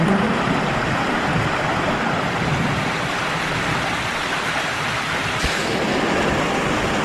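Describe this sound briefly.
Small creek cascading down over rocks: a steady rush of running water.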